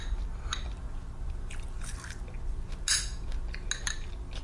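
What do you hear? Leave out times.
Eating butter pecan ice cream with nuts and whipped topping: soft chewing, and a metal spoon scraping and clinking in the bowl.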